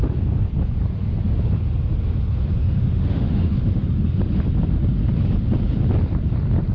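Wind rushing over the microphone of a rider on a moving Suzuki Burgman 400 maxi-scooter: a loud, steady wind noise, heaviest low down, that covers the motorcycle's own sound.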